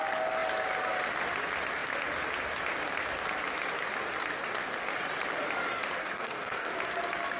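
Crowd applauding in a gymnasium: many hands clapping at once in a dense, steady patter, with single sharp claps standing out, easing off slightly over the seconds.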